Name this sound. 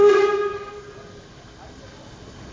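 steam whistle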